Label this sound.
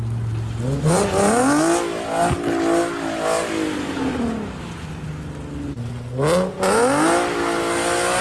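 car engine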